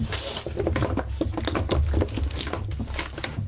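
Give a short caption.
Metal tools and chainsaw parts being handled on a workbench: a run of irregular clinks and knocks.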